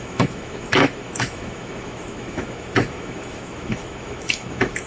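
Eating kare-kare and crispy tutong (scorched rice crust) by hand: a scattered series of short, sharp clicks and crackles from chewing and from fingers working the food on the plate, the loudest about a second in.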